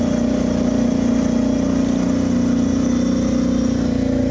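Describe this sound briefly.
Kawasaki KFX 700 V-Force quad's V-twin engine running steadily under the rider.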